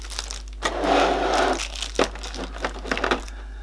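Clear plastic packaging crinkling as it is pulled out of a cardboard box, followed by a few light clicks and taps.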